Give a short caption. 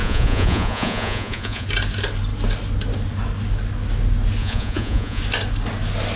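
Plastic clicks and scraping of a wall power socket being fitted by hand into its frame.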